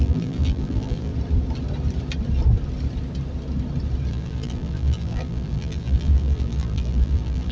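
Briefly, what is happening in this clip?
Inside a car's cabin while driving on a wet road: a steady engine and tyre hum with raindrops tapping irregularly on the windscreen and roof.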